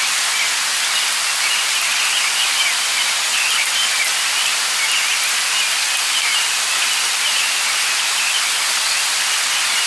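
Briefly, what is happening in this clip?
Steady rain ambience: an even hiss of rainfall with a few scattered drop ticks.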